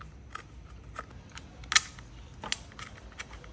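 Scattered small clicks and taps of a plastic recoil starter housing and its screws being handled and fitted by hand onto a small two-stroke brush cutter engine, the sharpest knock about two seconds in, over a steady low hum.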